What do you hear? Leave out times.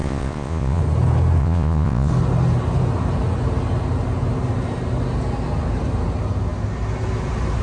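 Road traffic noise.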